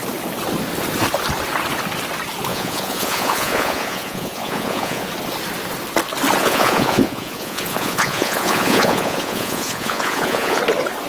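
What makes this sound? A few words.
canoe paddling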